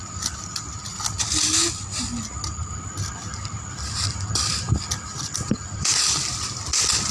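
Dry leaf litter rustling and crunching under bare feet and a long vine being swung and dragged, with scattered light clicks and one sharp knock about five and a half seconds in.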